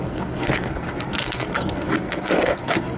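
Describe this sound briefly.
Bubble wrap and a cardboard box crinkling and crackling as a cat shifts and grooms inside the box.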